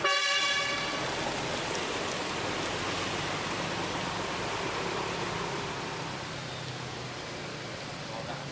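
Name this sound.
ambient noise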